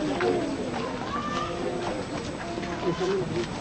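Indistinct voices of people talking, with a few light clicks or footfalls among them.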